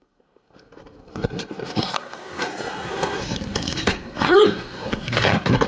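A cardboard shipping box and its packing being opened by hand: rustling, crackling and tearing with many small clicks, starting about half a second in after silence. A short vocal sound comes near the end.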